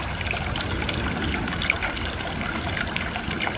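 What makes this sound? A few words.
stream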